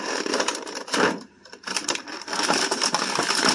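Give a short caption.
Stiff clear plastic blister packaging crinkling and crackling as it is handled and pulled apart.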